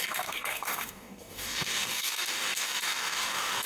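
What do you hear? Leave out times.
Butter melting in a nonstick frying pan as a metal knife pushes it around.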